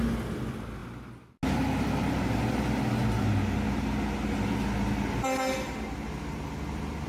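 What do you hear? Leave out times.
Heavy trucks' diesel engines running and engine-braking as they come down through a bend.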